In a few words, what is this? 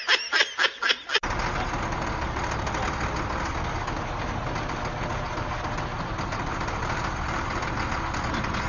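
grader engine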